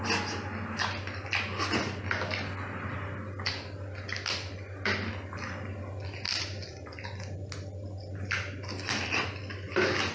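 Close-up eating of spicy river crab: wet chewing and squishing with sharp cracks and clicks of thin crab shell being broken by hand and bitten, coming in irregular bursts, thickest near the end. A steady low hum runs underneath.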